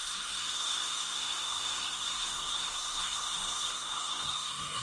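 Dental drill handpiece whining at a steady high pitch as it grinds adjustments into 3D-printed trial teeth in the mouth, over the hiss of the suction tube.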